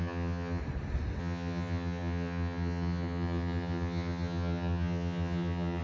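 Steady city traffic noise from a wide street: a continuous low rumble with a hiss of tyres on a wet road.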